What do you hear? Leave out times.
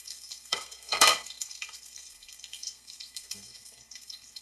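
Frozen king dumplings sizzling and crackling as they fry in a frying pan, a steady hiss full of small pops.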